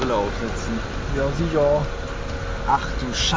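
Men talking inside a car cabin over the steady low rumble of the car running.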